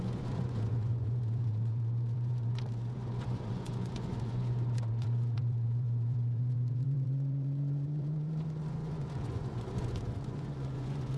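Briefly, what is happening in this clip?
Car engine heard from inside the cabin, its note slowly rising and falling several times as the car speeds up and eases off, with rain pattering on the car.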